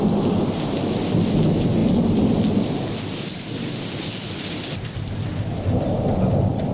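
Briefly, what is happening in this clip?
Thunder rolling over heavy rain.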